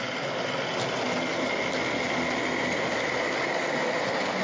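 HO-scale model diesel locomotive and freight cars running on the track: a faint, steady whir from the motor and wheels, with a few light clicks.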